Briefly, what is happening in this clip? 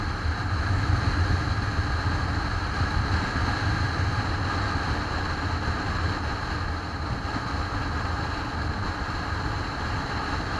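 Motorcycle riding at road speed: the engine's steady drone mixed with wind rush over the bike-mounted camera, with no sudden changes.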